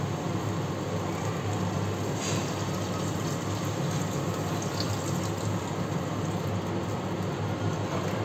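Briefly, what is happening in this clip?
Water poured in a stream into a kadai of frying spiced potatoes and peas.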